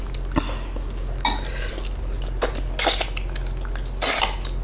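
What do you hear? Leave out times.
Close-miked wet chewing and mouth smacking as rice and curry are eaten by hand, with scattered sharp smacks and clicks.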